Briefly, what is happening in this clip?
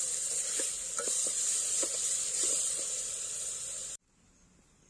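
Chopped tomatoes, small onions and garlic sizzling steadily as they fry in sesame oil in a metal pot over a wood fire, with a few light clicks near the two-thirds mark.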